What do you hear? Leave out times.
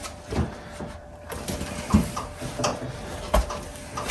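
Stuffed animals being pulled about and shifted inside a metal dumpster: soft rustling broken by a few sharp, irregularly spaced knocks and taps. A faint steady hum runs underneath.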